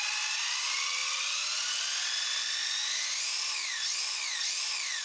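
Wltoys A959 Vortex 1/18 4WD buggy's electric motor and drivetrain whining with all four wheels spinning. The pitch climbs steadily as the throttle is opened, then rises and falls three times as the throttle is pumped, and cuts off just before the end.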